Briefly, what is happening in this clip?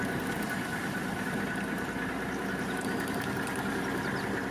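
Vehicle engine idling steadily, a low hum that swells and eases a little.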